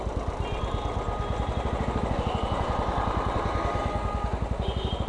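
Royal Enfield Classic 350's single-cylinder engine thumping steadily through an aftermarket exhaust while riding, a little bassy. Faint horns of other traffic sound briefly near the start and near the end.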